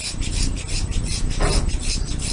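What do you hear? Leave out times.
Scissors cutting through a thick ponytail of long hair.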